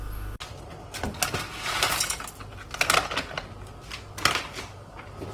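Teaspoon clinking against a cup while stirring instant saffron milk tea: light, irregular clinks and taps, a few a second.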